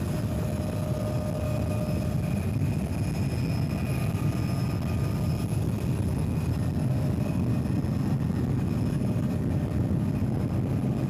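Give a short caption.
Helicopter's engine and rotor running steadily in flight, heard from inside the cabin, with a faint high whine over the low noise.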